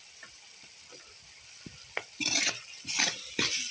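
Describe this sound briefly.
Sliced onions and spices frying in oil in a metal pot, a steady sizzle.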